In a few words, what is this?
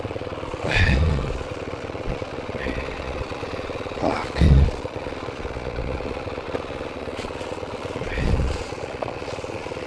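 dirt bike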